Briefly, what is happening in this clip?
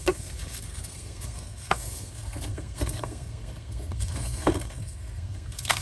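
Handmade fired-clay blower housing and pulley wheel being handled and set in place on an ash-covered hearth.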